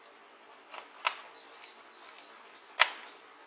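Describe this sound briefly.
Sharp clicks and taps of small screws and a screwdriver against a laptop's palmrest as screws are fastened back in.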